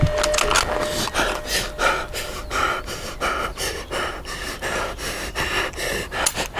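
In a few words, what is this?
breathing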